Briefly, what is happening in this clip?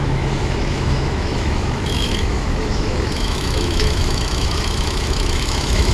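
Bicycle rolling fast downhill on a wet road, with wind rushing over the handlebar camera's microphone, tyre noise and a steady hum.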